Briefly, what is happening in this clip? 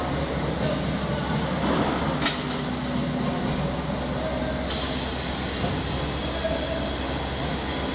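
Pneumatic tank spinning and beading machine running as it forms a stainless steel drum: a steady machine hum and rumble.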